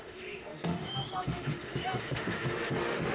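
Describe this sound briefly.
Roti canai dough being slapped and patted on an oiled metal table.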